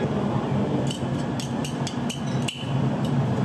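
Restaurant kitchen work: a run of sharp knocks and clinks of utensils and dishes, clustered in the middle, over a steady kitchen hum.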